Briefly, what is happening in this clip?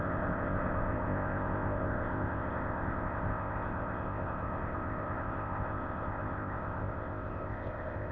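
Sound-equipped HO-scale model diesel locomotive playing a steady diesel engine running sound from its sound decoder.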